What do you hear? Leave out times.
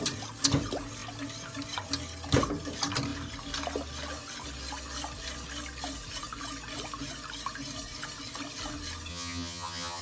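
Milk-and-egg-yolk punch mixture being stirred steadily in a pot on the stove.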